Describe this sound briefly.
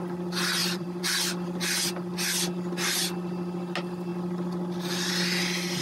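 A notched spreader scraped over wet paste and paint on a silicone mat.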